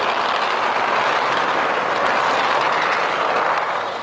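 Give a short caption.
Garden-scale model train rolling along its track, heard from aboard.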